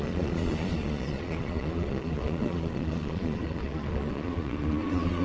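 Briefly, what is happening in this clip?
MEMU electric multiple-unit train passing close by at speed, its wheels rumbling and clattering over the rails.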